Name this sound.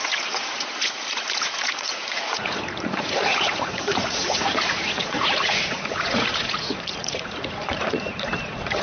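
water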